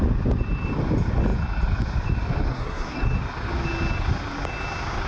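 A truck's reversing alarm beeping steadily, a short high beep a little under every second, over a loud low rumble of heavy-vehicle and road noise.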